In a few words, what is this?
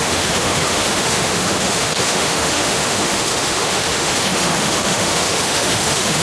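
rain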